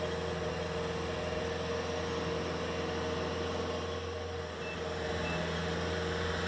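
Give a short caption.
Kubota DC-70 combine harvester's diesel engine running steadily under the rattle of the machine.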